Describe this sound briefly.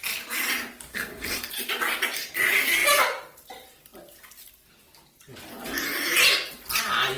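Maltese terrier puppy growling and snarling in repeated short, loud bursts while water splashes in the bathtub: an angry reaction to being bathed.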